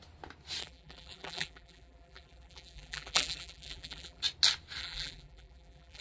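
A plastic food package being cut and torn open with a knife and handled: scattered short crinkles and scrapes, the loudest about three and a half and four and a half seconds in.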